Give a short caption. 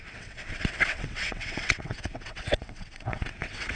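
Close rustling, scratching and small knocks on a GoPro worn on a dog's collar, as the camera rubs against the dog and a quilted blanket.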